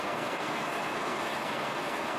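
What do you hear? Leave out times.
Running noise of a Metrowagonmash 81-775 "Moscow-2024" metro train heard inside the car: a steady rush and rumble with wheel clatter on the rails. The clatter grows louder a few times.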